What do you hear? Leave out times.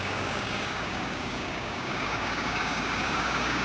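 A procession of diesel farm tractors, vintage and modern Case IH and New Holland among them, driving past close by one after another, engines running steadily.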